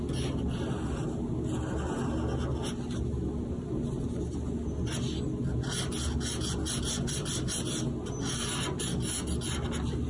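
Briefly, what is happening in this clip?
Fine tip of a Prismacolor art marker scratching over drawing paper in many short strokes, faint.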